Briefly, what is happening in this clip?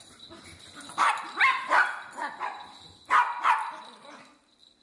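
Small dogs barking and yipping in sharp, repeated calls while they chase each other in play, in several bursts with short silent gaps between them.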